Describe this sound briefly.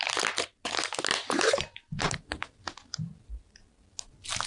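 Close-up food-preparation sounds: soft wet squishing as cream is mixed and piped from a piping bag, with scattered light clicks and taps.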